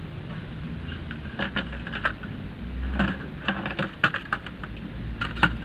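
Graphite pencil sketching on paper: irregular light ticks and short scratches as the point touches down and moves over the sheet, over a faint steady low hum.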